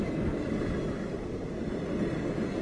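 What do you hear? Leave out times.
Indian passenger train's sleeper coaches rolling past close by: a steady rumble of wheels on the rails.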